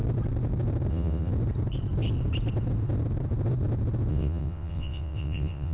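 Wind buffeting an outdoor microphone with a loud steady low rumble. A few short high bird chirps come through about one and a half seconds in and again near the end.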